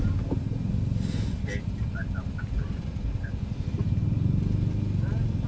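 Steady low road and engine rumble of a moving vehicle, heard from inside, with faint radio speech underneath.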